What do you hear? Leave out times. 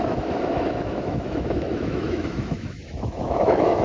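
Wind rushing over the microphone, together with the rasp of edges sliding over packed snow while riding down a groomed ski run. The noise rises and falls in long swells.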